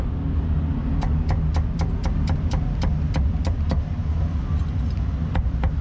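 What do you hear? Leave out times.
Cleaver chopping roast meat on a wooden chopping block.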